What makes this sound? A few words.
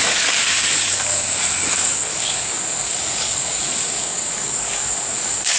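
rooster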